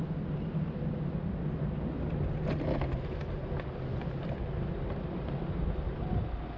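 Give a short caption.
Steady low vehicle rumble with a faint hum and a few sharp clicks.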